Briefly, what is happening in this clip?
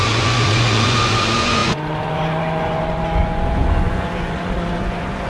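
Ford Fiesta rally car engine running at speed with a steady pitch.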